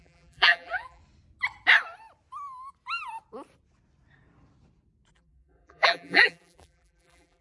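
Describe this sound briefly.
Central Asian Shepherd puppies barking and yipping in short bursts.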